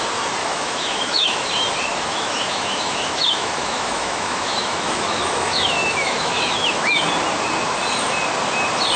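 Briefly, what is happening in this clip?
Small birds chirping, many short high calls scattered irregularly over a steady background hum.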